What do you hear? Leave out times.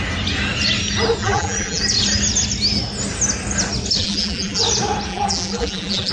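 Several birds chirping and singing, with many short high calls overlapping throughout, over a faint steady low hum.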